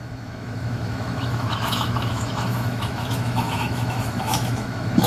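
A man drinking from a wine glass in long gulps, close to the microphone: soft swallowing and liquid sounds, with a small click near the end. A low steady hum runs underneath.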